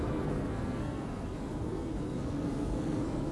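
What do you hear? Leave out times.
Blizzard wind blowing steadily, a low rushing noise with a faint moan that rises and falls slowly.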